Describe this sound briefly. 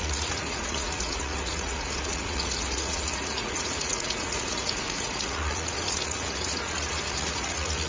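Consul 13 kg top-load washing machine.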